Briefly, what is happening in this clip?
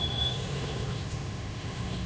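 Outdoor ambience with a small bird repeating a short whistled call of two notes.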